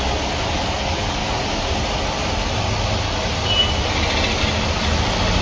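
Steady low rumbling background noise, like an engine running, with a brief high-pitched tone about three and a half seconds in.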